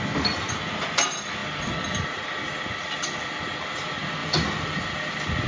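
Sharp metal clinks from setting up a trolley axle tube in a lathe's four-jaw chuck, a few single strikes over a steady machine hum.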